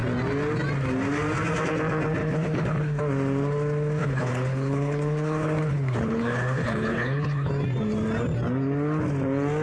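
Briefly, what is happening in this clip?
A car being spun in tight doughnuts: its engine held at high revs.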